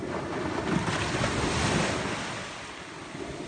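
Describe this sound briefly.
Small sea waves breaking and washing up a coarse sand and pebble beach.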